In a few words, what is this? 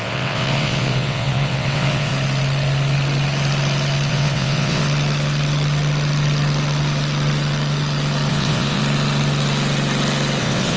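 tractor engine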